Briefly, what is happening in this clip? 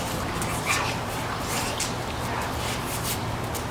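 Two young American Staffordshire/pit bull terrier mix dogs play-wrestling, giving a few brief dog vocal sounds among scattered short scuffs and clicks of paws on concrete.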